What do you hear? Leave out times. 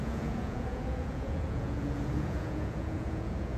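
MTR M-train electric multiple unit pulling away from a platform.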